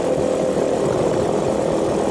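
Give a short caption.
Motorcycle engine running steadily while riding, its note drifting gently up and down with speed, with wind rumbling on the microphone.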